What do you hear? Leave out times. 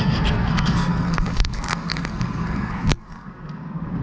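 Close handling noises from unhooking a bream that has swallowed the hook: scraping and rustling, with several sharp clicks and knocks.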